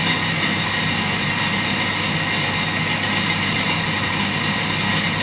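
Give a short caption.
Steady, unchanging hum with hiss, machine-like, with no separate events.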